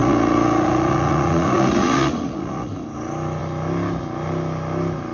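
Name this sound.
race car engine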